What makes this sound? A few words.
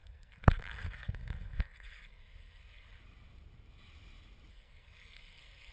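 sliding on snow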